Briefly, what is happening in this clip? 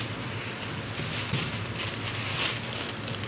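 Thin plastic bag crinkling and rustling as hands rummage in it and pull out soft roasted sweet potatoes.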